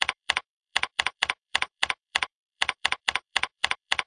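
Computer keyboard typing: a steady run of even keystroke clicks, about six a second, with two brief pauses, as an address is entered.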